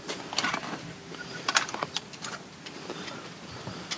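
Lever handle and latch of a metal door being worked and the door pulled open: a scattered series of sharp metallic clicks and knocks, the loudest a little under two seconds in.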